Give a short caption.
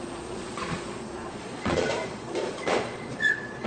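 Bakery work noise: irregular sharp knocks and clatter of tools and trays, some in quick clusters, over a steady machine hum.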